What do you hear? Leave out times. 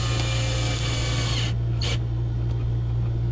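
Cordless drill driving a screw into wooden paneling.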